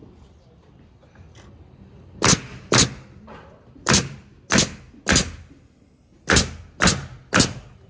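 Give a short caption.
Pneumatic coil nailer (Metabo HPT) firing nails through OSB roof sheathing into wooden trusses.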